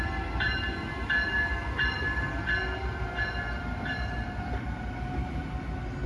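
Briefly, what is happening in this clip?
Amtrak Siemens ACS-64 electric locomotive pulling out with its passenger cars.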